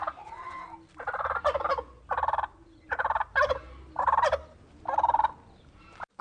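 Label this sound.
turkey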